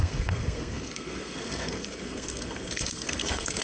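Water splashing and sloshing around a landing net held in a river, with sharp splashes and drips throughout. Low thumps from wind and handling on the camera microphone are loudest in the first half-second.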